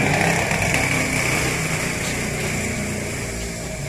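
A small engine running steadily, with a high whine that is strongest in the first second or so.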